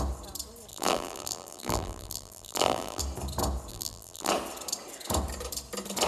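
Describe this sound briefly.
Rhythmic dance-performance soundtrack of metallic jangling and clinking over a low bass pulse.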